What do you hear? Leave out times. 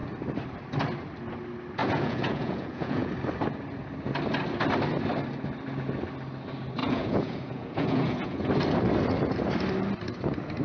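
CNG-powered Bridgeport side-loader garbage truck.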